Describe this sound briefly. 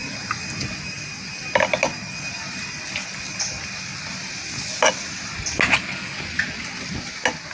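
Spoon knocking and scraping against a glass jar while chopped mango pickle is spooned and pressed into it.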